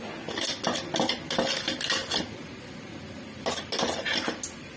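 A metal spoon clinking and tapping against steel as spice powder is measured out and added to chicken in a stainless steel bowl. The clinks come in small clusters of quick clicks, around half a second in, around one and a half seconds in and around three and a half seconds in.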